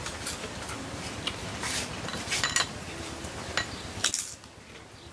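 Boiling water hissing under a cloth stretched over a steaming pot, with a few light clinks and taps from utensils. The hiss drops away about four seconds in.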